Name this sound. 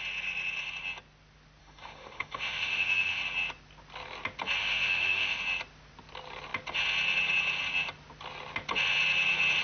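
machine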